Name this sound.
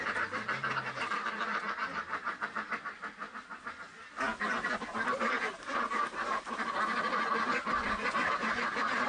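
fowl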